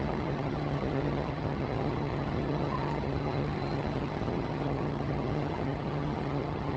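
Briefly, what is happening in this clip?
Steady running noise of a JR 223-series electric train as heard inside the driver's cab: wheels on rail and drive noise, even in level, with a faint steady high-pitched tone over it.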